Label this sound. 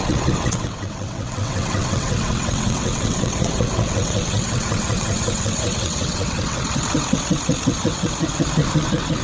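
diesel engine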